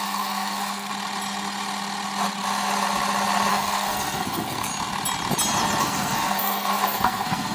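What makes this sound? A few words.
metal lathe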